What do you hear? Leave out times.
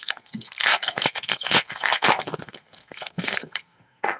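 Baseball card pack wrapper being torn open and crinkled, with the cards being handled.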